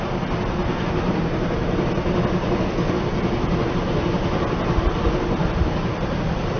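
Climax geared steam locomotive working in the distance, its exhaust mixed into the steady rush of a river and wind buffeting the microphone.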